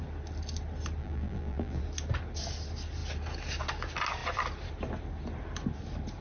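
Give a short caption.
Hands handling paper planner pages and stickers: irregular short scrapes and rustles of paper sliding on a wooden desk and sticker edges being picked at, with scattered light taps, over a faint low hum.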